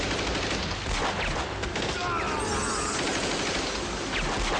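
Sustained gunfire: volleys of rapid, overlapping shots, with a few falling whines through the middle of the barrage.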